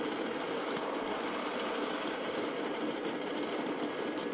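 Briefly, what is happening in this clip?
Electric burr coffee grinder grinding a small dose of whole coffee beans at a medium-fine setting.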